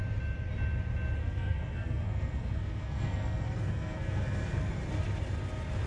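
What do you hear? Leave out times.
Amtrak GE P42DC diesel-electric locomotive passing at a grade crossing.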